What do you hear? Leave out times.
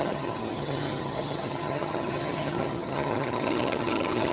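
Drill press running with a 4-inch sanding ball spinning against the inside of a dried gourd: a steady motor hum under the rasping of the abrasive ball scraping loose pith from the gourd shell.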